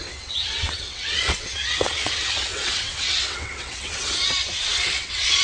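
Harsh, raspy bird calls repeating about once a second, a scratchy sound likened to a chainsaw and taken for two birds fighting. A few soft knocks sound among the calls.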